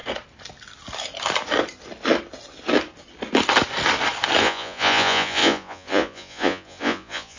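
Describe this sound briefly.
Hard clear ice being bitten and chewed.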